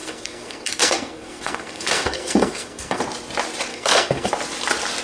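Plastic and paper packaging rustling and crinkling as an item is unwrapped from a cardboard box, with three louder crackles, the loudest about three and a half seconds in.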